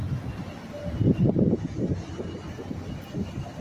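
Low, uneven rumble of a large motor yacht's engines as it cruises past, surging loudest at the start and again between one and two seconds in.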